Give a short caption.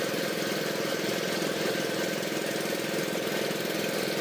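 A small engine running steadily at one constant speed, with no change in pitch or level.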